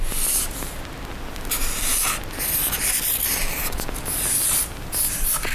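Felt-tip marker writing on a lined paper legal pad: a run of short scratchy strokes as the letters are drawn.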